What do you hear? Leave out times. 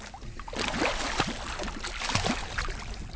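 Water splashing irregularly as a hooked lake trout thrashes at the surface beside the boat and is grabbed by hand.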